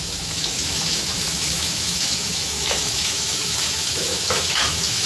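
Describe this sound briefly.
Sliced red onion frying in oil in a pan, a steady sizzle.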